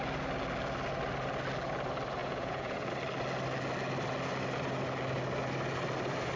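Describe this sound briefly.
Westland Sea King HAS.5 helicopter, its main and tail rotors and twin Rolls-Royce Gnome turboshaft engines loud and steady as it comes in low and settles into a hover.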